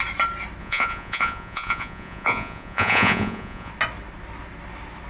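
Metal spoon and stainless steel bowls clinking as chopped spring onions are knocked out into a mixing bowl: four ringing taps in under two seconds, then a scrape and a couple of knocks of the spoon in the bowl around the middle.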